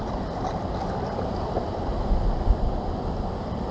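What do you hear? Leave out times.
A fast, high river current rushes steadily.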